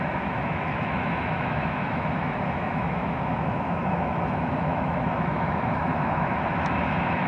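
Airbus A320-216's twin CFM56 jet engines at taxi idle, heard as a steady rushing hiss with a low rumble beneath, growing slightly louder as the airliner taxis toward the microphone.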